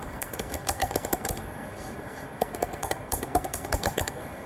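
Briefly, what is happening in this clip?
Computer keyboard keystrokes: quick typing in two short bursts.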